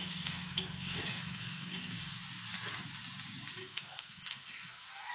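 Onion and ground spices sizzling in hot oil in a kadai, with a metal spatula scraping and knocking against the pan, the sharpest knock just after the start and a few lighter ones over the next few seconds. The sizzle grows quieter toward the end.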